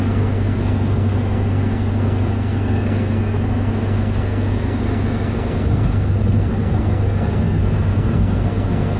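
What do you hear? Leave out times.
Pickup truck's engine and road noise heard inside the cab, a steady low drone while cruising.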